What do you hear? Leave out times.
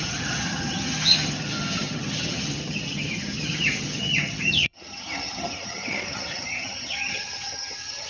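Birds calling.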